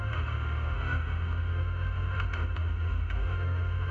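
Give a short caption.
Yamaha YXZ1000R side-by-side's three-cylinder engine running under way, its revs rising and falling with the throttle, heard from inside the open cab.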